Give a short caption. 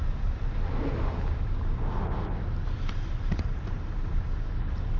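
Wind buffeting the microphone outdoors: a steady, choppy low rumble.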